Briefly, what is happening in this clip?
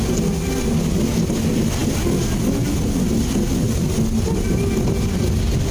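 Steady low rumble of a Mitsubishi Mirage's engine and tyres on a wet road, heard from inside the cabin.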